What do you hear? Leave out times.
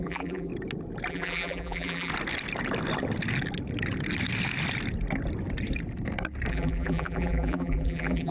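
Water churning around an underwater camera in shallow, sandy water: a dense, muffled rumble with crackling and clicks.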